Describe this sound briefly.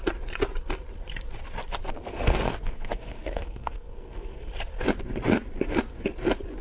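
Close-miked crunching and chewing of soft shaved ice coated in matcha powder, a dense run of crisp crackles, mixed with a spoon scraping and scooping ice in a plastic bowl.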